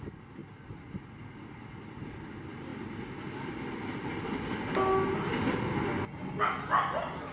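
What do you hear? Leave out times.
Rumbling rail noise of an approaching express train that grows steadily louder as the WAP7 electric locomotive nears.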